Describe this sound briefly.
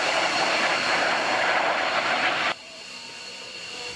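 SOKO G-2 Galeb jet trainers flying past in formation, their Rolls-Royce Viper turbojets swelling to a loud rushing noise as they come close.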